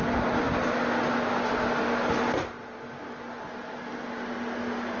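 Steady whir of carpet-drying fans with a constant low hum. About halfway through there is a sharp knock of a door shutting, and the fan noise suddenly drops to a much quieter, muffled level.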